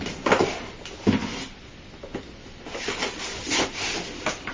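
Cardboard box being opened and handled: a few short rustles, scrapes and light knocks of cardboard, the clearest a knock about a second in.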